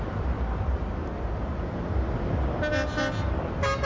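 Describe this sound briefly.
Heavy truck diesel engines rumbling as the trucks drive off, with five blasts of truck horns, each a chord of several tones.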